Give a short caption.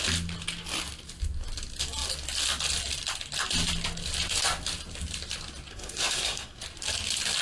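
Foil trading-card pack wrappers crinkling and tearing as packs of Panini Select football cards are ripped open by hand, in irregular bursts of rustling.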